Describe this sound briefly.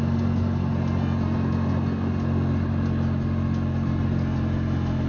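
ATV engine running under way.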